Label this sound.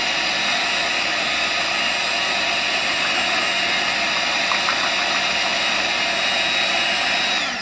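hand mixer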